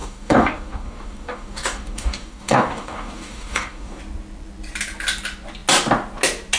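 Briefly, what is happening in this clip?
A series of irregular sharp clicks and knocks, as of small hard objects being handled, a few of them louder.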